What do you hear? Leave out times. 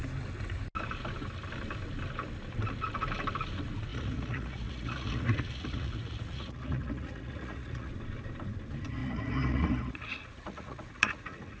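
Wind buffeting the microphone and water rushing along the hull of a small sailboat under way, with scattered sharp knocks and clicks.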